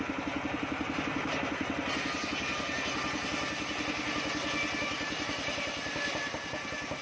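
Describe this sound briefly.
Homemade engine-driven circular saw bench running steadily while ripping waru (sea hibiscus) boards lengthwise.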